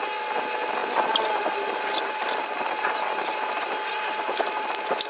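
Utility knife blade cutting and scraping through thin foam board on a cutting mat: faint, scattered scratches and small clicks, with a sharper click a little after four and a half seconds in as the foam parts are handled.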